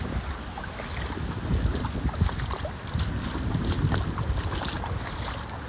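Rubber rain boots splashing step after step through shallow floodwater on a sidewalk, with wind buffeting the microphone.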